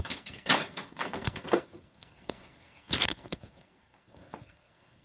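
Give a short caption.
A shiny nylon windbreaker and the clear plastic carrier sheet of a heat-transfer design rustling and crinkling as they are handled and smoothed, in irregular bursts with short pauses between, with a few light knocks.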